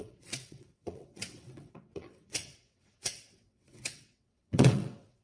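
Scissors snipping through flower stems, a run of short, sharp clicks roughly one every half second to a second, with one louder clunk near the end.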